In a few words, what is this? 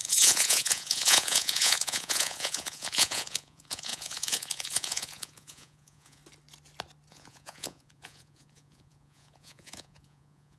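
card pack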